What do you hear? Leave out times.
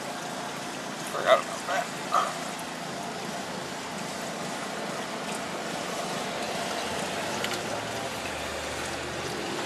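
Steady background noise with a few scattered light clicks, from fingers working the nuts off the oil filter cover plate of a 2002 Suzuki GS500 engine.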